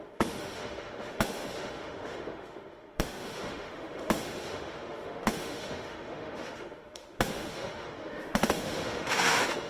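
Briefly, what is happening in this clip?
Aerial fireworks going off shot after shot.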